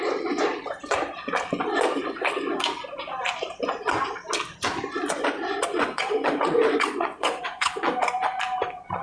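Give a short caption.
Close-miked wet chewing and lip-smacking while eating khichdi and egg curry by hand, with fingers squishing through the rice and gravy: a quick, uneven run of small wet clicks and smacks.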